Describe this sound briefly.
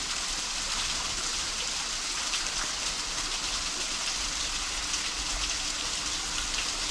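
Steady hiss of water trickling down a bank into a lake.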